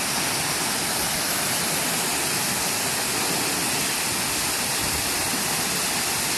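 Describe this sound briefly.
A waterfall pouring over rock into a shallow pool: a steady, even rush of falling water.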